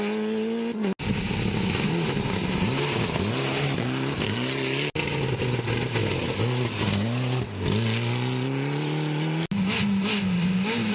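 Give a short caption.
Rally car engines passing at speed on a dirt stage, one car after another, revving hard with pitch climbing through the gears and dropping sharply on lift-off and downshifts. The passes are joined by abrupt cuts.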